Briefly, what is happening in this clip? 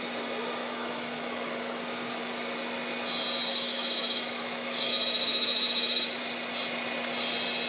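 Steady whirring hum of a small electric motor with a constant low tone.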